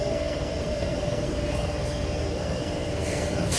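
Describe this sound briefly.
Taipei Metro C301 train standing at the platform with its doors shut, its equipment giving a steady hum with a held tone.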